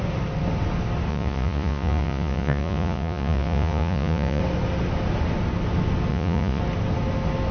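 Steady low rumble and hiss of street background noise, with one sharp click nearly two and a half seconds in.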